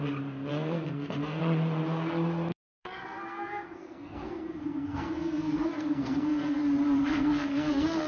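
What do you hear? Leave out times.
Rally car engines at a tight street corner, revving through the turn.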